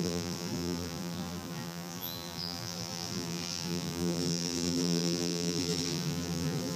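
Outdoor ambience: a low rumble that swells and fades, with a high insect-like buzz and a short rising chirp, perhaps a bird, about two seconds in.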